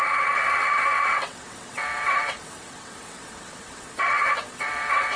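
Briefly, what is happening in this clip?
AX.25 packet radio data bursts from a ham radio.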